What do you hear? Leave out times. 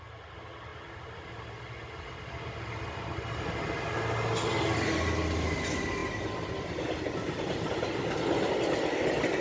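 A Class 66 diesel freight locomotive (EMD two-stroke V12) approaches and passes.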